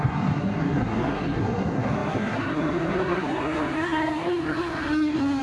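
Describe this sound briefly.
Several autocross buggies' engines revving as they race on a dirt track, more than one at once, each pitch repeatedly climbing and dropping as they accelerate and back off.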